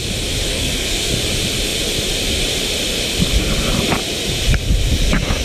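Steady rushing hiss of a tall waterfall plunging into its pool, mixed with wind buffeting the microphone. A few short knocks come in the second half.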